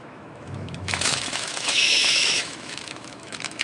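Strip of small plastic bags of diamond painting drills crinkling as it is handled, loudest for about half a second near the middle.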